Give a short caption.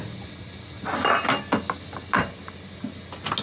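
Scattered clinks and knocks from a stainless steel mixing bowl and kitchenware as green onions are handled.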